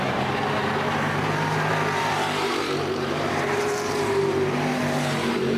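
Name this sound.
race car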